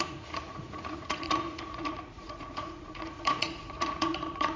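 Irregular light clicks and ticks as the small finial cap under a ceiling fan's switch housing is unscrewed by hand, over a faint steady hum.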